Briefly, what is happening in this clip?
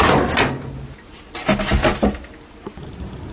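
Plastic detergent and softener dispenser drawer of a Maytag top-load washer being handled and pushed shut: a run of sharp clacks and knocks.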